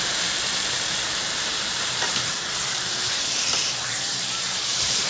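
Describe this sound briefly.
Pork pieces frying steadily in hot oil in a nonstick pan.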